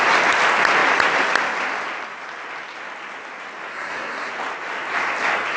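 Audience applauding, full for about two seconds and then dying away, with a slight swell again near the end. Three sharp, louder claps stand out about a second in.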